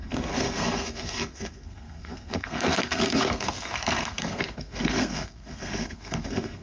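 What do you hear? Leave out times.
Clear plastic crinkling and rustling in cotton-gloved hands as they handle a new sneaker.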